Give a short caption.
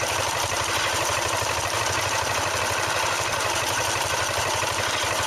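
Steam engine running, driving an antique straw baler through a long flat belt: steady machine noise with faint, irregular knocks.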